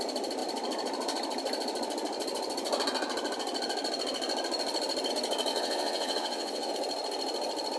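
Electric stand fan running at speed on homemade PVC-pipe blades: a steady rush of air and motor noise with a faint high whine, and one light click about two and a half seconds in.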